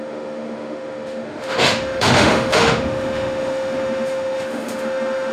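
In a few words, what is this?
welder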